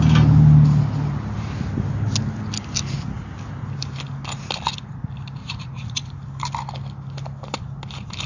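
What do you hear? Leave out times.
Scattered crackles and clicks from handling around a small folding hexamine-tab stove as its fuel tab is relit.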